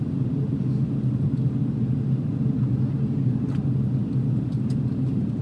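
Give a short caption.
Steady, even cabin rumble inside an Airbus A330-200 in flight: engine and airflow noise with no change in power.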